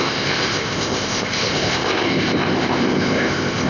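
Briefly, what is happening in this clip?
An NJ Transit ALP-46 electric locomotive and its bilevel coaches roll past over a grade crossing, a continuous rumble with wheel clickety-clack throughout.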